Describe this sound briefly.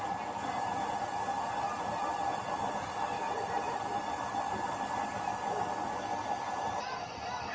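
Electric blower fan running with a steady hum, forcing air into a homemade used-oil burner stove that is burning with the flame lit.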